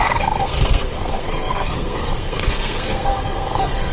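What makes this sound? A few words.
crane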